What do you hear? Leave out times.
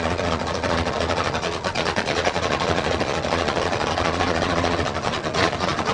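Monster truck engine running as the truck creeps forward, a low steady drone under an even rushing noise.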